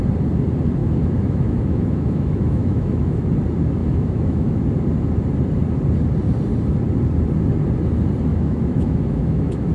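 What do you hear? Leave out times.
Steady low roar inside the cabin of an Airbus A320 in flight, heard from a window seat over the wing: engine and airflow noise.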